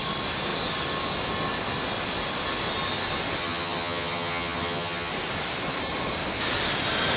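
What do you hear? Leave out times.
Milwaukee MX Fuel cordless cut-off saw running steadily, its diamond blade dry-cutting through an 8-inch poured concrete foundation wall.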